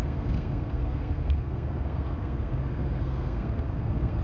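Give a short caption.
Steady low rumble of a car's engine and tyres on the road, heard from inside the cabin while driving at a constant pace.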